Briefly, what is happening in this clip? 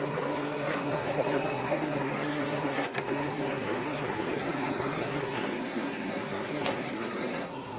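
JCB 3DX backhoe loader's diesel engine running steadily while the backhoe digs and dumps soil, its tone shifting slightly a few times.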